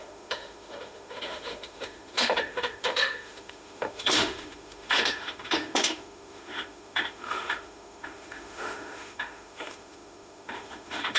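Irregular metallic clicks and knocks as A/C line fittings and hardware are handled and fitted onto a new A/C condenser. The loudest knock comes about four seconds in.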